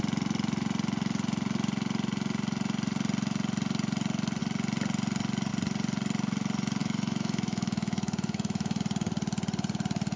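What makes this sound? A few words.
boat engine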